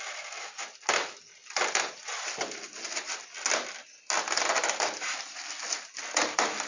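Plastic wrap on a new washing machine's packaging crinkling and rustling on and off as it is pulled and torn away by hand.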